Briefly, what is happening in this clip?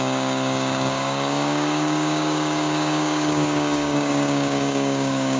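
A portable fire pump's engine idling.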